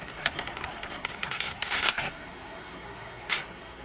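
Plastic clicks and snaps from an HP Officejet 7612 printer's plastic back strip being unclipped from the casing: a run of sharp clicks, a louder scraping snap about two seconds in, and one more click later.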